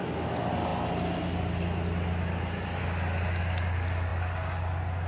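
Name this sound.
engine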